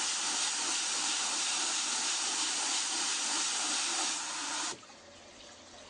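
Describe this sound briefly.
Profidrum drum filter's spray bar jetting water onto the drum screen in a manual cleaning cycle, a loud steady hiss of spray. It shows the spray bar still works.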